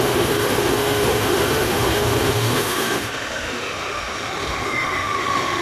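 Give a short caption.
14-inch abrasive cut-off machine (chop saw) cutting through iron.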